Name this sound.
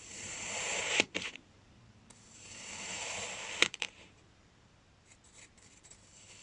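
kinetic sand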